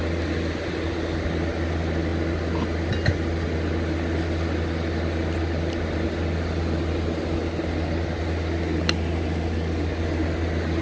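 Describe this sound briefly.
A steady low mechanical hum from a running machine. A few light clicks and taps sound as small objects are handled.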